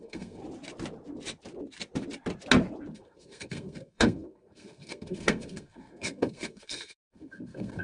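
Irregular taps, knocks and scrapes of a hand tool and a template against a wet sand-and-cement ceiling patch, with a few sharp clicks. Near the end, a tool scrapes as it carves lines into the wet mortar.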